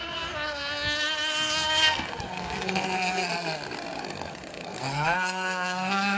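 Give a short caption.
A racing model hydroplane's motor whining at speed, its pitch dropping and climbing with the throttle and as the boat passes. It holds a steady high note for a long stretch.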